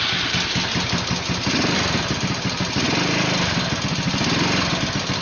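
Yamaha Mio scooter's single-cylinder four-stroke engine starting and running with a rough, chattering 'gericik-gericik' rattle from the valve train: the valve clearance has opened up, which the owner puts down to the engine running hot.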